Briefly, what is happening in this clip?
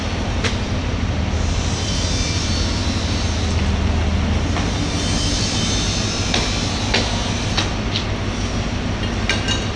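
Large knife cutting into a bluefin tuna's head and gill area, giving scattered sharp knocks and clicks over a steady low background rumble.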